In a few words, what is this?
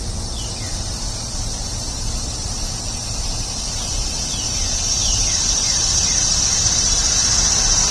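insects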